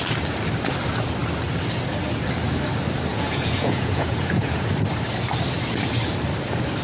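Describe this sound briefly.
Insects (crickets) trilling in a steady, faint, high-pitched drone, with a few soft ticks scattered through it.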